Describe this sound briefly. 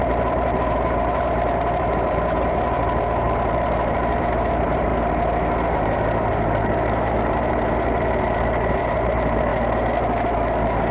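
Small lawn tractor engine running steadily as the tractor is driven, heard close up from on board.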